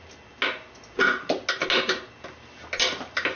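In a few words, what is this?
tire iron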